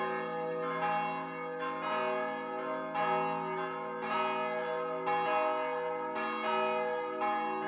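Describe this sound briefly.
Several swinging bronze church bells ringing together in a peal, strike after strike overlapping.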